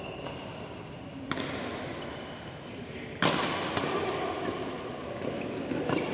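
Badminton rally: sharp racket strikes on the shuttlecock, one about a second in and a louder one about three seconds in that rings on in the hall. Lighter hits follow near the end.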